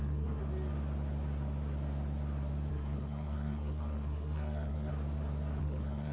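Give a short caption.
Minneapolis-Moline G900's LP-gas six-cylinder engine running as the tractor drives along.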